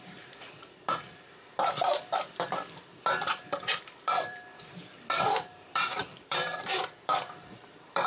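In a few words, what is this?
wok ladle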